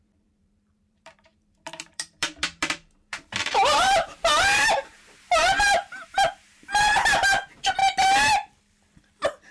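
A person shrieking and squealing in a very high voice, four long wavering cries, loud; a few quick clicks and rattles come just before.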